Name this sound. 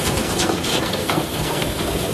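steam train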